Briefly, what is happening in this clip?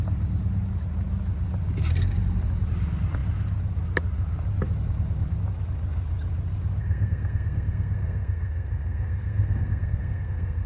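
Car engines running at low speed as cars drive off, a steady low engine sound that swells and eases as they move past.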